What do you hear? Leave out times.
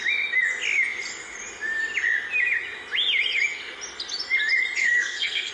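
Small birds singing and chirping.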